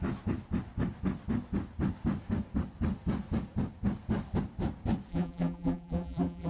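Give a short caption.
Steam locomotive sound on a model railway: a swelling hiss of steam that peaks and fades.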